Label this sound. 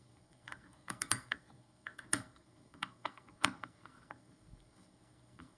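tweezers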